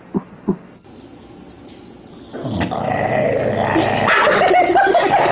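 A small dog yaps four times in quick succession. After a short pause, a dog chewing on a bone growls and whines in long, wavering, drawn-out sounds that grow louder toward the end.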